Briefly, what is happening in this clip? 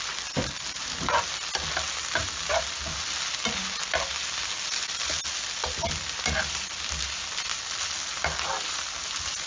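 Sliced red onions sizzling in a nonstick frying pan while a spatula stirs them, with many light clicks and scrapes against the pan. The stirring pauses briefly.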